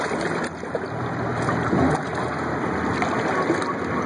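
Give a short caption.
Water sloshing and splashing at the side of a boat, around a striped bass and the hands holding it in the lake.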